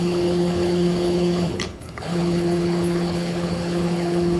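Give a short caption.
Wheelchair DC gear motors run by radio control through a Sabertooth 2x32 motor controller.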